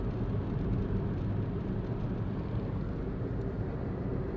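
Steady road noise of a car driving on a highway, heard from inside the cabin: an even low tyre and engine rumble.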